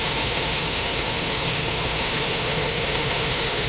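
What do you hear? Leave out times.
Pressure washer engine running steadily under the even hiss of a spinning rotary surface cleaner spraying high-pressure water onto concrete.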